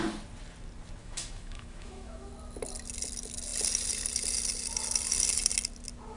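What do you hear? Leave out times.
A kitchen knife chopping onion on a wooden cutting board.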